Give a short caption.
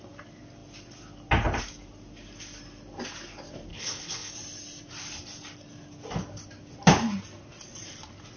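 Scattered sharp knocks and clicks of kitchen activity over a faint steady hum.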